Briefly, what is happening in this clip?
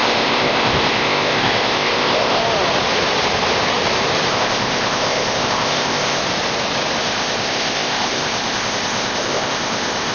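Ocean surf breaking and washing over a rock shelf: a steady, dense rush of white water with no single wave standing out.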